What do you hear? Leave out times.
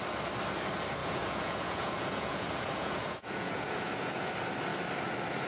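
Cessna 172N Skyhawk's four-cylinder Lycoming engine and propeller running steadily in flight, heard inside the cabin.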